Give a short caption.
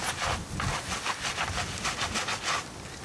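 A bristle wheel brush scrubbing a foam-covered alloy wheel: rapid back-and-forth rubbing strokes between the spokes, with a few sharper clicks here and there.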